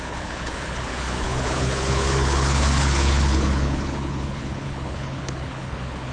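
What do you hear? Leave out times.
A motor vehicle passing close by.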